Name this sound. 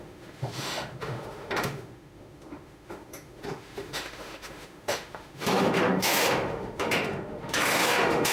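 hand tool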